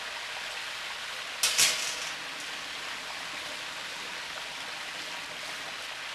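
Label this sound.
deep frying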